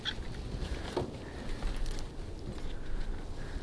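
Wind rumbling and buffeting on the microphone, with a couple of brief, sharp, higher sounds near the start and about a second in.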